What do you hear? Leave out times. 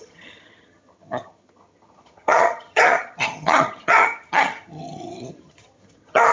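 A puppy barking at a grapefruit in bursts of sharp barks.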